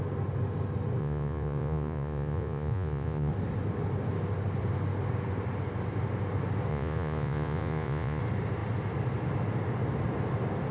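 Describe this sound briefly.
Steady drone of road and engine noise heard from inside a car's cabin as it cruises at motorway speed, mostly low in pitch.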